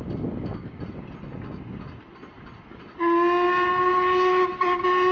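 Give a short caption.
Black 5 steam locomotive running past with a steady rumble.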